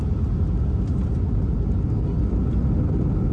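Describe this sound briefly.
Airbus A319's landing rollout heard from the passenger cabin: a heavy rumble of the wheels on the runway and the CFM56 engines as the jet decelerates. The rumble eases off about half-way through as the aircraft slows, leaving a steadier engine hum with faint whining tones.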